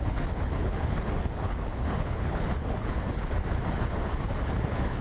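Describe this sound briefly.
Car cruising at a steady speed on an open road: a steady rush of engine, tyre and wind noise, heaviest in the low end.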